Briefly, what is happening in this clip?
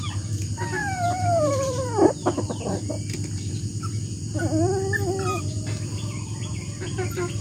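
Domestic chickens clucking and calling.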